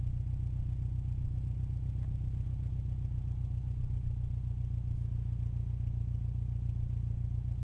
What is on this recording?
Subaru Impreza STI idling